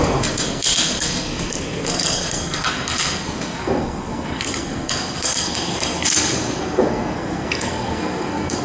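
Metal hand tools clinking and tapping: a ratchet handle and a spanner being handled and set against the bearing-cap bolts of a rear differential. The result is scattered, irregular sharp metallic clicks, with the loudest right at the start.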